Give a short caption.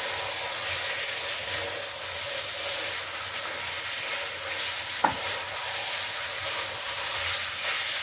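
Pasta with a minced filling sizzling in oil in a nonstick frying pan on the hob, stirred now and then, with a few sharp clicks of the utensil against the pan.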